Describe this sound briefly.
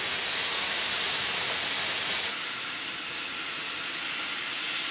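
Steady engine and machinery noise on an airfield flight line, with no distinct events.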